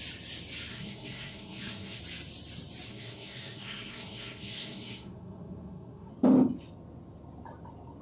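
A whiteboard eraser wiped back and forth across a whiteboard in quick scrubbing strokes, about two to three a second, stopping about five seconds in. A single short thump follows about a second and a half later, louder than the wiping.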